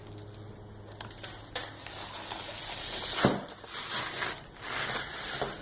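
Shattered ceramic strike face and polymer fibre backing of a shot ceramic level IV armor plate crunching and crackling as it is pulled apart by hand, with a sharp click about one and a half seconds in and louder crunching from about halfway.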